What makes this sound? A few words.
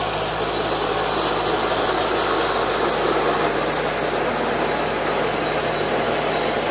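flail mower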